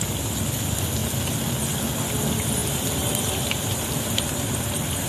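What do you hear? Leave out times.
Cabbage pakoras sizzling steadily as they deep-fry in hot oil in a clay pot, with a metal spoon scraping and knocking against the pot now and then as they are turned and lifted out.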